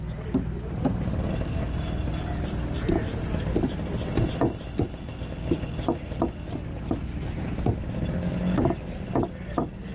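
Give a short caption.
Heavy curved knife chopping trevally into pieces on a wooden board: about twenty sharp, irregular chops, some in quick pairs, over a steady low rumble of background traffic.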